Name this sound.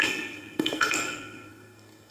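water drip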